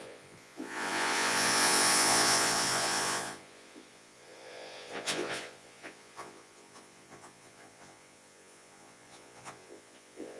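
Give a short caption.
Tri-ang model railway trains running on the track, their small electric motors and wheels making a steady whir. The whir stops and starts.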